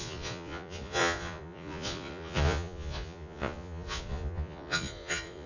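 Kitchen handling sounds: a sharp knock near the middle, with lighter knocks and clicks before and after, as a utensil is fetched and a spatula is worked against a glass baking dish to lift out a piece of cornbread.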